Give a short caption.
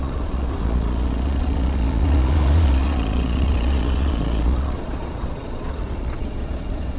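Motorcycle engine running at low street speed, heard from the rider's position, with wind hiss on the microphone.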